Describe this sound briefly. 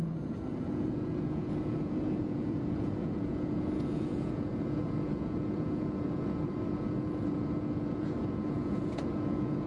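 Airbus A330-300 jet engines heard from inside the cabin during the climb after takeoff: a steady, loud drone with a low hum.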